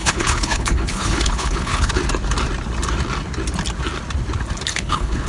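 Crunching and chewing of Doritos Dinamita rolled tortilla chips: irregular crisp crunches from bites, coming thicker at first and thinning out toward the end.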